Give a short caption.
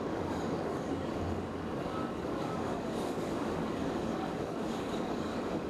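Steady rumble of an R160 subway car's wheels on the rails, heard from inside the moving car, with faint wheel squeals now and then.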